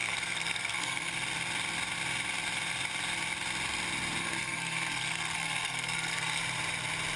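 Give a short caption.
Supercharged alcohol-burning engine of a flat-bottom K drag boat running steadily under way.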